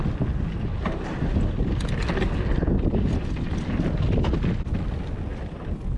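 Wind buffeting the microphone and tyres rolling over a dirt trail as a mountain bike descends, with a few sharp clicks and rattles from the bike about one and a half seconds in.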